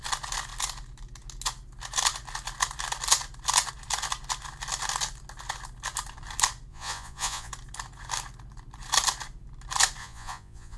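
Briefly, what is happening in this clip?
A GAN-made Rubik's Speed Cube 2x2 being turned quickly by hand: a rapid, uneven run of soft plastic clicks and scrapes as its layers turn. It is a very quiet, smooth-turning cube.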